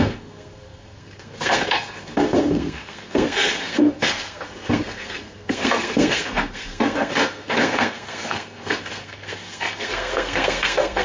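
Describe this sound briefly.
Unpacking noises: polystyrene foam packing blocks squeaking and creaking as they are handled, and a plastic strap being worked off them, with irregular knocks, scrapes and plastic-wrap rustles.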